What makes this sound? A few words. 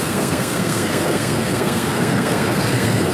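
steam locomotive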